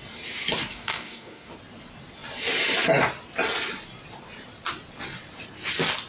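Ranax 12 oz boxing gloves being pulled on and their wrist straps tugged tight: bouts of rustling and scraping with a few sharp knocks. The loudest is a scrape about two and a half seconds in.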